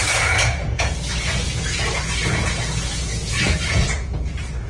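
Water running from a kitchen tap, a steady rush that is loudest in the first second.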